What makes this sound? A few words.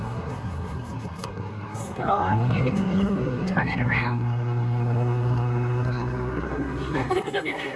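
car engine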